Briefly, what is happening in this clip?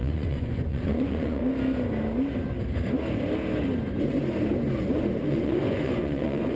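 A Stock Car Brasil race car's V8 engine heard from inside the cockpit.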